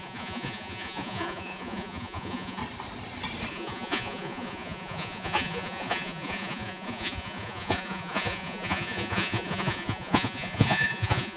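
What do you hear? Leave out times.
Express train coaches running on the rails, heard from the coach doorway: a steady rumble with wheels clicking over rail joints and points.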